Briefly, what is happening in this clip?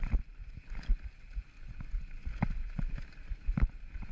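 Mountain bike riding fast down a stony trail: a constant rumble of tyres over rocks and gravel, with wind buffeting the microphone and frequent sharp clacks and knocks as the bike hits stones.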